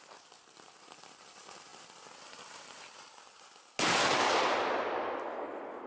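Funke "Big Assorted Flowers" firework burning with a fizzing crackle, then a sudden loud burst about four seconds in whose noise dies away slowly over the next two seconds.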